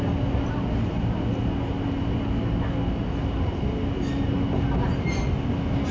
Fengshan, kaohsiung - inside the Trains
inside the Trains, Sony Hi-MD MZ-RH1, Rode NT4